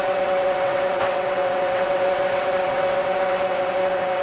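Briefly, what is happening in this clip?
The Multiplex Shark RC airplane's motor and propeller running in flight, heard from a camera on board.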